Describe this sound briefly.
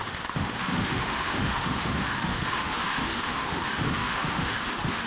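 Temple-festival fireworks (vedikettu) going off in a rapid, continuous barrage of bangs, like machine-gun fire.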